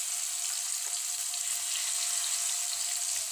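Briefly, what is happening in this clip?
Masala-coated lady fish pieces shallow-frying in oil on a dosa griddle.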